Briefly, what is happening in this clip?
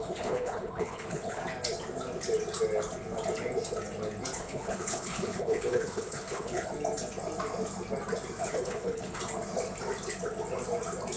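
Aquarium water splashing and bubbling steadily, with many small crackling drips and pops.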